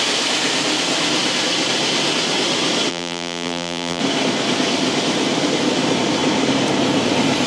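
Autorack freight cars of a passing train rolling by close at hand: a loud, steady rumble and rattle of steel wheels on the rails.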